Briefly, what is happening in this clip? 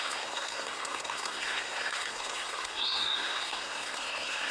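Birds calling with short chirps and whistles over a steady trickle of water.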